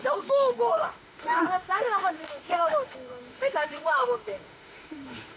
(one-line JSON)
{"title": "Damba Primary School, Binga, Zimbabwe - Lets dance…!", "date": "2012-11-05 11:36:00", "description": "…little drama plays and more singing and dancing…", "latitude": "-17.71", "longitude": "27.45", "altitude": "613", "timezone": "Africa/Harare"}